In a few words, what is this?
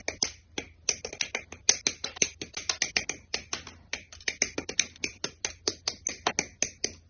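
plastic model kit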